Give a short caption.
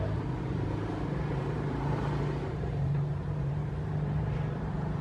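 A large portable speaker cabinet giving a steady low hum.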